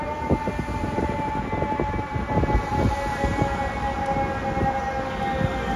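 Fire truck's mechanical siren winding down in one long, slowly falling tone, over the low rumble of street traffic.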